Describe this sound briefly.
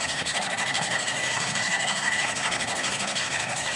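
Hand hacksaw cutting through a square steel tube: a steady rasping of the blade on the metal, with a few sharp clicks.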